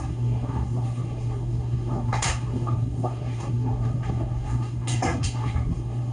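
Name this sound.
cooking pot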